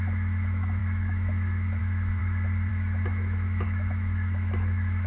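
Steady low electrical hum from the recording setup, with a few faint clicks.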